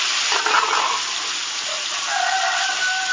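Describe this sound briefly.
Food sizzling steadily in hot oil in a black kadai (wok) set down off the fire, the sizzle slowly fading as the overheated pan cools.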